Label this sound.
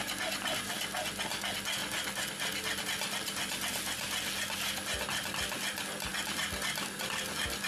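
whisk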